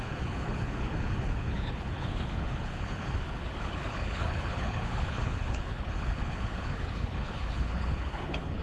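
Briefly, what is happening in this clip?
Heavy diesel dump truck engine running steadily with a deep, even rumble.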